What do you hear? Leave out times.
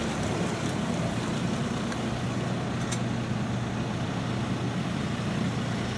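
Diesel engine of a 2020 John Deere 6120E tractor running.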